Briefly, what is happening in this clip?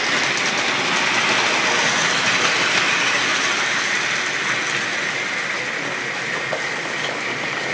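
Model railway trains and wagons running on the layout's track.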